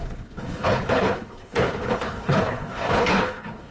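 Kitchen handling noises: four or five short rustling, clattering bursts with a few light knocks, like a drawer or cupboard being rummaged through and metal utensils moved.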